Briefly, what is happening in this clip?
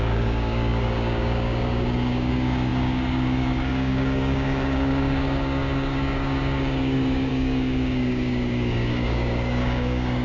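Suzuki GSX-R125 single-cylinder engine under way.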